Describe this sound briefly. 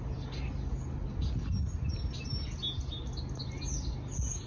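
Small birds chirping in many short, high calls, some rising and some falling, over a steady low rumble with a few brief thumps.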